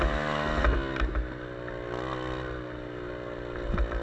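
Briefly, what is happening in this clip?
ATV engine running along a rough dirt trail.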